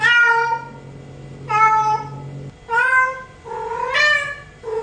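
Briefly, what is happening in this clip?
Female cat in heat calling for a male.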